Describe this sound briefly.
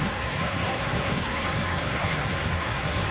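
Steady low hum with an even hiss over it: continuous kitchen background noise, without any distinct events.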